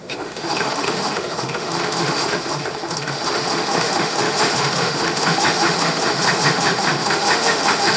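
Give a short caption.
Singer 127 vibrating-shuttle treadle sewing machine stitching through a quilt.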